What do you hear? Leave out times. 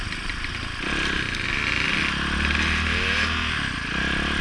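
Dirt bike engine running while being ridden on a rough trail, its note rising and falling with the throttle.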